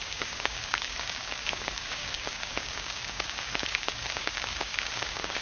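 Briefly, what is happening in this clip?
Gentle rain falling steadily, with many individual drops ticking sharply on nearby surfaces over a soft hiss.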